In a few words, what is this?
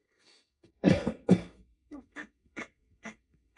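dog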